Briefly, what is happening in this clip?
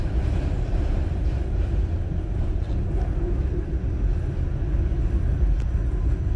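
New York City subway car running at speed on elevated track, heard from inside the car: a steady rumble of wheels on rails and running gear.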